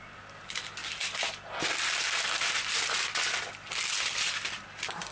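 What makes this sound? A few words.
plastic bag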